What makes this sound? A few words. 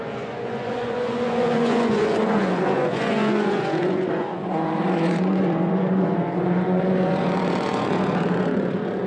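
race car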